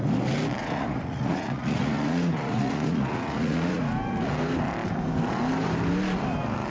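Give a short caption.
Off-road race buggies' engines running hard, their revs rising and falling over and over as they accelerate and back off across rough ground. Two or more engines overlap.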